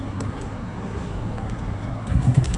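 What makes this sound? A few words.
keyboard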